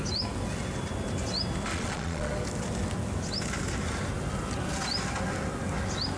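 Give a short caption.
Dry, sandy cement soil crumbling in the hands and sifting back onto the ground, a soft hiss of falling grains in several short pours over steady low background noise.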